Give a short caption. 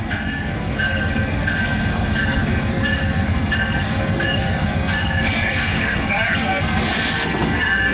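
VIA Rail GE P42DC locomotive 903 rolling past close by with a heavy rumble of engine and wheels, over the steady repeated ringing of a level-crossing bell.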